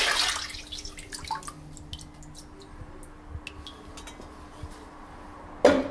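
Molten candle wax pouring from a metal jug into a steel vat, the stream tailing off within the first second. Scattered drips and small ticks follow, with one short splash about six seconds in, over a faint steady hum.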